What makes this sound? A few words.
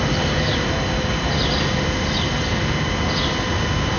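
background rumble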